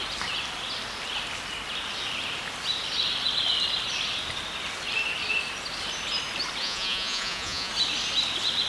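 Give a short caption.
Several songbirds singing and chirping.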